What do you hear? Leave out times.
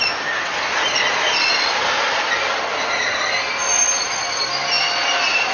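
Freight train of Talbot-type self-discharging hopper wagons rolling past, the wheels rumbling steadily on the rails.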